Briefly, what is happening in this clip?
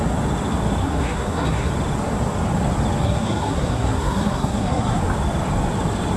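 Steady low rumble of a distant Boeing 737-800's CFM56 turbofan engines as it touches down, with insects chirping steadily and a few short bird chirps over it.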